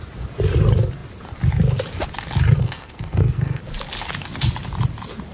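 Lions growling over a kill in a series of short, deep rumbles, about one a second, with a few sharp clicks of feeding between them.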